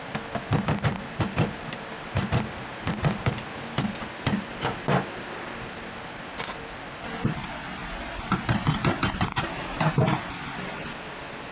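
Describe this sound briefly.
Irregular metallic clicks and knocks from a 2015 Toyota Yaris driveshaft being worked by hand at its CV joint while clamped in a bench vise.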